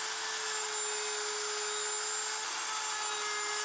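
Router on a router table running a round-over bit, a steady whine with a hiss as the bit rounds over the edge of a cherry workpiece.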